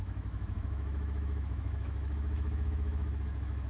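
A vehicle engine running at low revs with a steady low drone, rising a little in level about a second in.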